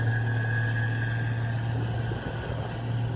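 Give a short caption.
Gleaner R55 combine harvesting wheat.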